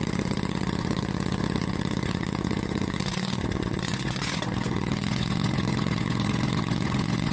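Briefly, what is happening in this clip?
Briggs & Stratton Vanguard 18 hp V-twin engine running through open exhaust headers.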